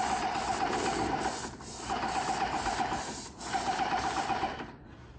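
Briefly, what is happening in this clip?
Airless paint sprayer running while the gun sprays paint.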